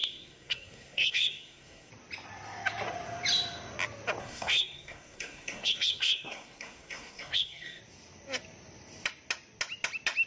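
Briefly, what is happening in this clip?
Javan myna (jalak kebo) singing.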